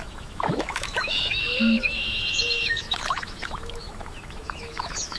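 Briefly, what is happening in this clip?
Wild birds calling by a lake.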